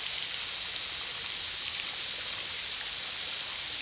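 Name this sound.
fountain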